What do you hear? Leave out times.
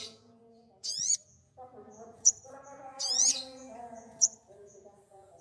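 Sunbirds calling.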